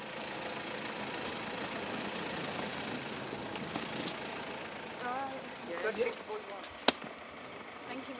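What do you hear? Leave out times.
A car engine idling steadily beside the listener.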